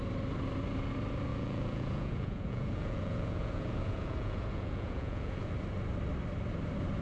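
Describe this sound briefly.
2022 Kawasaki Z650's 649 cc parallel-twin engine running steadily, with small rises and falls in pitch.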